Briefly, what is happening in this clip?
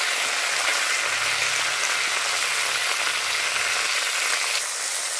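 Chopped carrot, capsicum, beans, onion and green chillies sizzling as they fry in hot mustard oil in a metal kadai.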